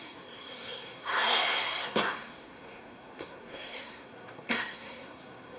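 A man's loud breathy cough about one and a half seconds in, reacting to the stench of Limburger cheese. A few sharp clicks of a fork on a plate come before and after it.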